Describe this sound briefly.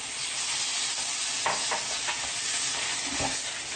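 Glass noodles, vegetables and meat sizzling in a hot wok as they are stir-fried and tossed with wooden chopsticks.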